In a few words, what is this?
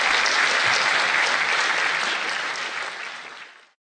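applause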